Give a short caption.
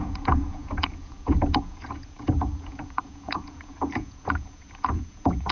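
Lake water lapping and splashing against a kayak's hull right at a waterline-mounted camera.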